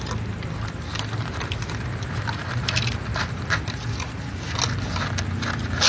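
Several cats crunching dry kibble, with irregular crunches and clicks from the food and the plastic dishes. One sharper click comes about five and a half seconds in.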